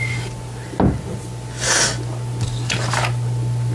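Food packages being handled on a table: a sharp thud about a second in as an item is set down, a short swish just before two seconds, and a click just before three seconds, over a steady low electrical hum.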